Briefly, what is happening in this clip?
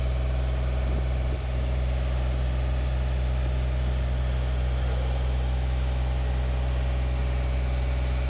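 Genie S-40 boom lift's engine running steadily while the boom is raised and extended under hydraulic power, with a steady hum throughout.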